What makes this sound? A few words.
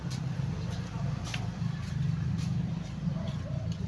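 engine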